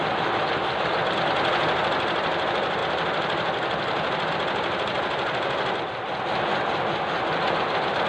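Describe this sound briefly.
Richpeace flat embroidery machine with coiling/cording heads stitching at speed.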